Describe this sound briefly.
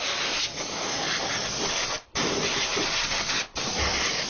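Compressed-air blow gun hissing as it blasts water off a washed motorcycle.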